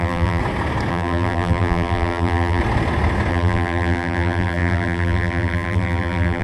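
Steady, uneven low rumble of wind buffeting the phone's microphone.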